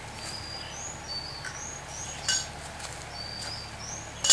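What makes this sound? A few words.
metal poles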